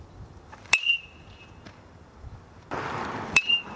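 Aluminum baseball bat hitting pitched balls twice, about two and a half seconds apart; each hit is a sharp metallic ping with a short ringing tail. A rushing noise swells up about half a second before the second hit.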